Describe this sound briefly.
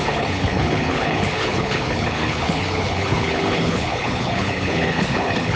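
Container freight train's flat wagons rolling past, wheels clattering over the rail joints.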